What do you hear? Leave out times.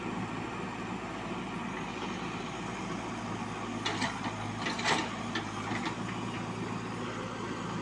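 JCB 3DX backhoe loader's diesel engine running steadily as the backhoe digs in wet soil.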